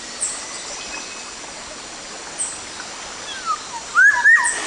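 Forest background hiss with birds calling: a few faint high chirps, then two loud looping whistled calls about four seconds in.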